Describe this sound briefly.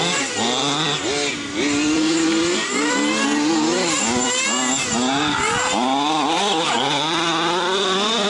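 Engine of a radio-controlled car, a small two-stroke, revving up and down over and over as it is driven hard around a dirt track.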